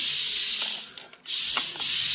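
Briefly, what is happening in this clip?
WLtoys K969 mini drift RC car running and sliding on a rubber mat: a high rushing noise of its small electric motor, gears and tyres.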